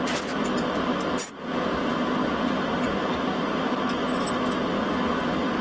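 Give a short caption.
Metalworking power-tool sounds in several short clips joined abruptly.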